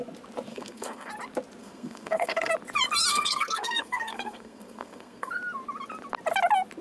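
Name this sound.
child voice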